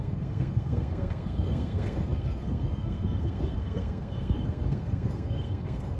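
Ride in an open-sided auto-rickshaw in city traffic: a steady low rumble of the three-wheeler's engine and road noise, with several short high horn beeps from the surrounding traffic.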